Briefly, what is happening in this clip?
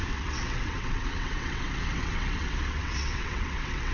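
Large four-wheel-drive tractor's Weichai diesel engine running steadily under load as the tractor climbs a ramp.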